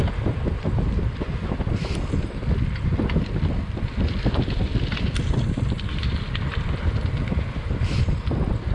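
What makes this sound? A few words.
wind noise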